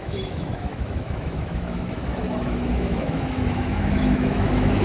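A motor vehicle's engine running close by, its low hum growing louder from about two seconds in as it approaches, over general street noise.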